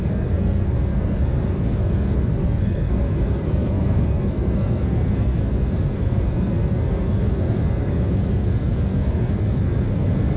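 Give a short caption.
Steady cabin noise of an Embraer ERJ-170 airliner in flight: an even drone of its twin CF34-8E turbofans and rushing air, heaviest in the low rumble and unchanging throughout.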